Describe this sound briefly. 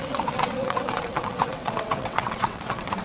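Hooves of purebred Arabian racehorses clip-clopping at a walk on a paved path, a steady run of sharp strikes, with the murmur of crowd voices behind.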